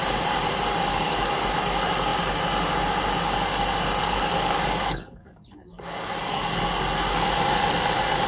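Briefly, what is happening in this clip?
Sewing machine running steadily while doing free-motion embroidery, the needle stitching through the fabric with a darning foot.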